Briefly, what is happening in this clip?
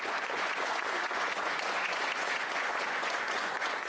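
An audience applauding.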